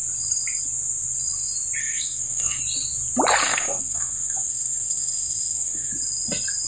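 Steady high-pitched insect chorus from the riverside vegetation, with a short high chirp repeating about once a second. About three and a half seconds in comes a brief louder rush of sound.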